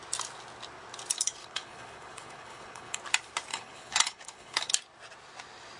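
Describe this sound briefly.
Hard plastic parts of a Respironics sleep apnea machine's casing clicking and knocking as they are handled and pulled apart: an irregular string of sharp clicks.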